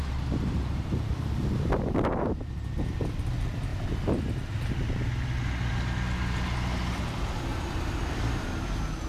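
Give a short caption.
Highway traffic with Class 8 semi-trucks and cars passing close by: diesel engines running and tyres rolling on pavement.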